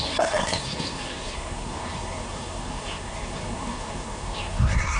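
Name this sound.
axe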